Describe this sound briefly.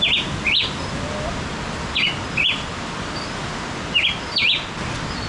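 Small birds chirping in quick clusters of two or three short, high notes, over a steady rush of surf and wind.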